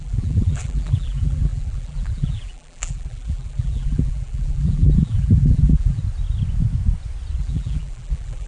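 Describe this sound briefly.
Wind rumbling on the microphone, with a few sharp clicks.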